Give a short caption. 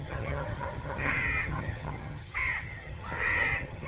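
A flock of crows cawing from a tree.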